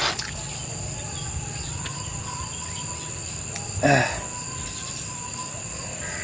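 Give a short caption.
Steady high-pitched chirring of insects, with three brief, faint sounds spread through it.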